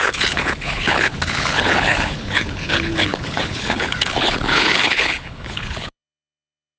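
Ice skate blades scraping and cutting across rink ice, with scattered short knocks; the sound cuts off suddenly near the end.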